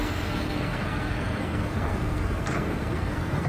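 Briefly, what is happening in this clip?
Chamber vacuum-sealing machine running with a steady hum.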